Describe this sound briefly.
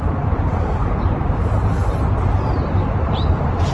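Steady low outdoor rumble, with a few faint bird chirps above it.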